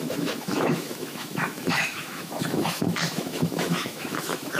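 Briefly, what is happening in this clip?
A pug and a kitten play-fighting on a fabric sofa: the pug's grunting, snuffling breaths mixed with scuffling and pawing on the cushions, in short irregular bursts throughout.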